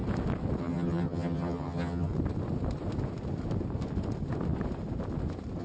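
Wind buffeting the microphone of a GoPro Hero 2 mounted outdoors: a loud, rough rumble with irregular knocks scattered throughout.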